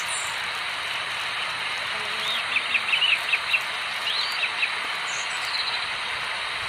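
Small birds chirping, a quick run of short high chirps about two and a half seconds in and a few more about a second later, over a steady background hiss.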